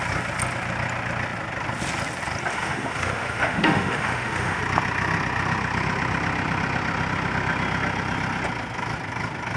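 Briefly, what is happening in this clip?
JCB backhoe loader's diesel engine working under throttle while the front bucket digs into rubble.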